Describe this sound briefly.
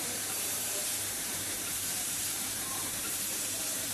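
Automated laser welding machine seaming a stainless-steel pillow-plate heat-exchanger panel: a steady hiss, mostly high-pitched, over a low constant hum.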